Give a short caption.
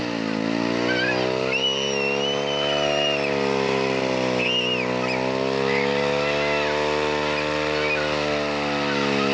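Vintage two-man chainsaw running under load as it cuts through a log.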